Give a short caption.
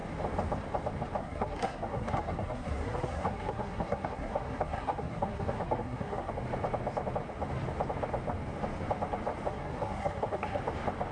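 Inside a 200 series New Tram car, a rubber-tyred automated guideway train, running at speed: a steady rumble of tyres and motors, with a few short clacks over the guideway.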